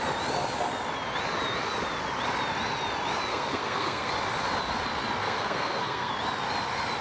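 Handheld electric paddle mixer (the kind used for mixing puttu flour) running steadily, its stirring rod churning a thick milkshake mix in a large aluminium pot. A high motor whine keeps dipping in pitch and springing back up about twice a second over the sloshing churn.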